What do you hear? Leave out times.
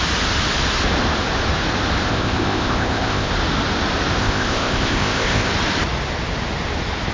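Steady rush of water from Shiraito Falls, a wide curtain of many thin spring-fed streams pouring about 20 m down a cliff face.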